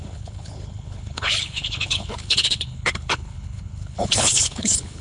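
Long-tailed macaques calling: a cluster of harsh squeals about a second in, then a louder, shriller burst about four seconds in.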